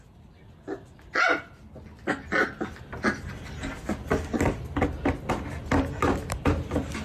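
Month-old Labrador puppy barking angrily. One loud bark comes about one and a half seconds in, then a quick run of shorter, quieter barks, two or three a second.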